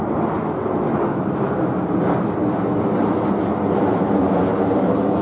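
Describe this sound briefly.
Boeing 737-800 airliner's CFM56-7B turbofan engines passing low overhead on approach with the landing gear down.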